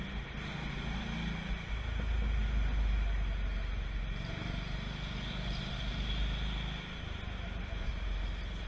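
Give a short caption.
Go-kart lapping an indoor track, heard from onboard: its drive note rises and falls through the corners over a heavy low rumble.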